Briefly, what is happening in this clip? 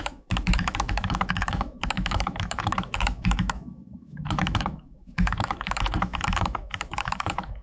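Typing on an Epomaker GK96S mechanical keyboard with lubed Gateron Yellow linear switches and YMDK 9009 retro keycaps: fast runs of keystrokes broken by short pauses.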